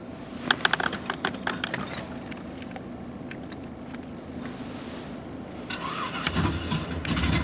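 A run of sharp clicks and knocks as a phone is handled and fitted into a dashboard mount, over the low hum of the car. About six seconds in, the XLR8 app's recorded engine-start sound begins playing through the phone's speaker and grows louder.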